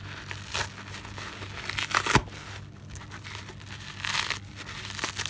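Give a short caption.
Soapy car sponge squeezed and torn apart by hand: an irregular wet rustle that swells and fades as it is kneaded, with a few sharp snaps as pieces rip off.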